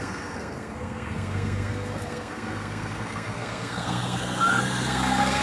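A motor vehicle's engine running steadily with a low hum, among general roadside noise. A brief high chirp cuts through about four and a half seconds in.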